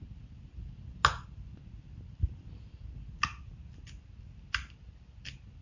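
Slime being pressed and stretched, trapped air popping out in a series of sharp little pops, about half a dozen, roughly one a second.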